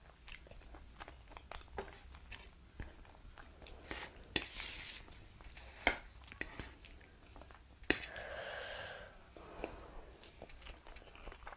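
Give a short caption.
Close-miked chewing and biting of fried chicken lollipop, with crunches and many small wet mouth clicks.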